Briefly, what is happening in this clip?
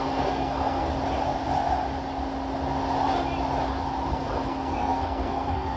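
Running noise inside the motor car of a JR E233 series 7000-number electric train (MoHa E232) travelling at speed.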